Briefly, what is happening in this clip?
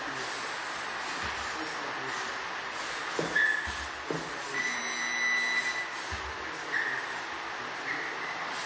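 Steady, dense background noise with indistinct voices and a few dull low thumps spread through it.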